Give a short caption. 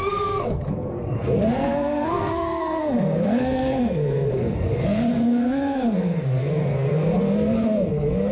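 5-inch FPV racing quadcopter's brushless motors and propellers whining.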